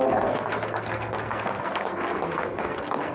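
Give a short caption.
Audience applauding: a dense run of handclaps that slowly thins out and quietens.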